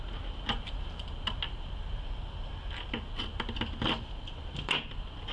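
Scattered light clicks and taps of small hand tools and a plastic bucket being handled on a tabletop, with the sharpest click about four and a half seconds in.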